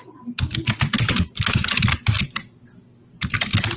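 Typing on a computer keyboard: a quick run of keystrokes, a short pause, then a few more keystrokes.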